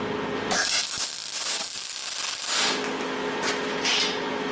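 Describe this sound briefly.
Wire-feed (MIG) welder arcing on a steel hoist frame.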